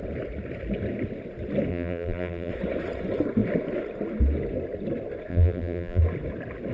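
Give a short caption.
Muffled underwater water noise picked up through a GoPro's sealed dive housing.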